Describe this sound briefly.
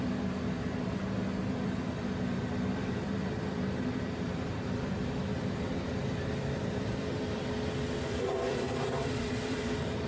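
2003 Haas Mini Mill CNC vertical machining center running with a steady hum of several low tones.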